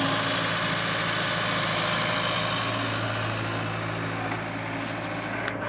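Diesel engine of a CAT tracked excavator running steadily while it works its boom and bucket in the soil.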